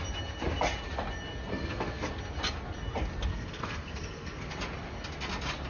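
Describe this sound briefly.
Vintage passenger railcar rolling slowly past on the track, its wheels clacking and knocking over the rail joints over a low rumble.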